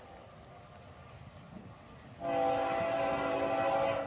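Diesel freight locomotive's air horn sounding one long blast, a chord of several steady tones starting about two and a half seconds in and lasting nearly two seconds, over a low rumble from the approaching train.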